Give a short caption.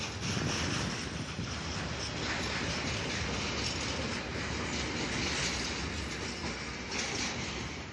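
Intermodal freight train's container and tank-container wagons rolling past close by, with wheels clicking over the rail joints.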